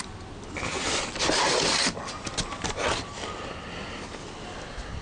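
Cardboard boxes being handled and shifted, with scraping and rustling in several short bursts, the loudest about a second in.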